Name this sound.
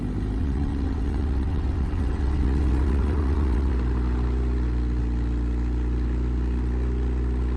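aircraft engine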